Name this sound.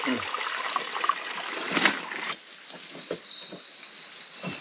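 stream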